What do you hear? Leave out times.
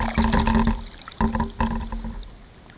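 Paddle strokes from an Advanced Elements AdvancedFrame inflatable kayak.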